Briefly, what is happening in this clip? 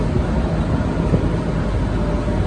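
Rotogravure printing press running: a loud, steady mechanical rumble with a constant hum.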